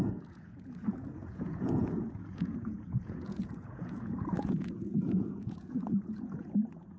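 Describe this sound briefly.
Muffled sloshing and swishing of seawater around a phone microphone held underwater, in irregular surges with a few knocks.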